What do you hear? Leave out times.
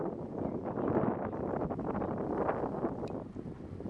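Wind buffeting the microphone aboard a boat at sea: a continuous, uneven rushing noise. There are a couple of faint clicks late on.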